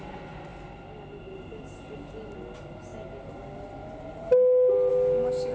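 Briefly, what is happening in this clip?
Metro train running, heard from inside the carriage: a steady rumble of wheels on rail, with the electric motors' faint whine slowly sliding in pitch.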